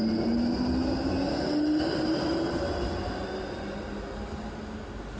Sound effects > Vehicles
tram rain 17
motor, rain